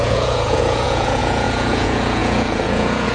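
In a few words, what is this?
vehicle engine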